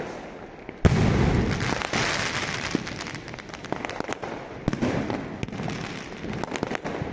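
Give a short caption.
A 4-inch aerial firework shell (NSV Gilt Palmtree sky shot) firing.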